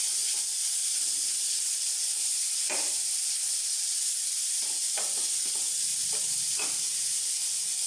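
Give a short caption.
Grated beetroot sizzling as it fries in a nonstick pan, with a wooden spatula stirring and now and then scraping or tapping the pan in a few sharp clicks. The beetroot is being fried until its raw smell is gone.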